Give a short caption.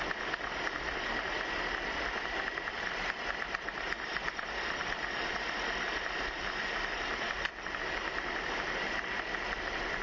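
A motor vehicle's engine running steadily at a slow, constant speed.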